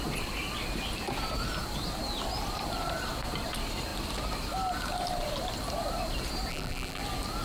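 Outdoor birds calling and chattering: short wavy whistled phrases repeating roughly once a second over a faint steady background, with a few sharp clicks.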